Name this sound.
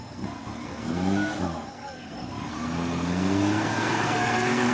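car engine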